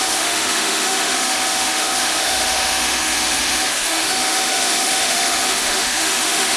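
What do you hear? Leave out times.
Electric drill running steadily with its 8 mm bit in a wall hole, being worked round to widen the hole so a larger plastic wall plug fits tightly.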